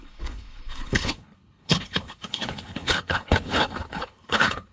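Nesting camp cooking pots being handled and stacked: a series of irregular knocks, clinks and scrapes as the pots are set down and slid against each other.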